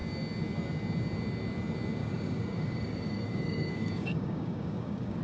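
Heavy rumble of an E-4B (Boeing 747-200) and its four turbofan engines, heard from inside the flight deck, with a steady high whine over it that stops about three and a half seconds in. The sound cuts off sharply near the end.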